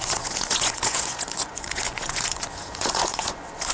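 Hockey card pack wrapper crinkling and tearing as gloved hands rip it open, in quick crackly bursts with a louder flurry at the start and another about two and a half seconds in.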